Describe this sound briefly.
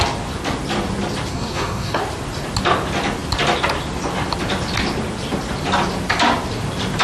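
Scattered faint clicks and taps from a Hytera BP-series two-way radio being handled while its channel is changed, with a few brief rustles of handling.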